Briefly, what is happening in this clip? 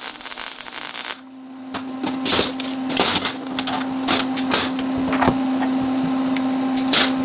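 Wire-feed MIG welder laying a series of spot and tack welds on steel angle iron: crackling, sizzling arc bursts with a low steady hum under each.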